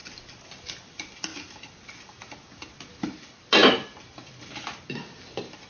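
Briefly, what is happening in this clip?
Wooden spatula stirring rice and broth in a cooking pot: irregular scrapes and knocks against the pot over a faint steady sizzle from the hot pot.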